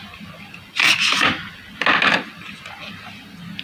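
An eyeshadow palette's box is handled and opened, giving two short bursts of rustling and scraping about a second apart.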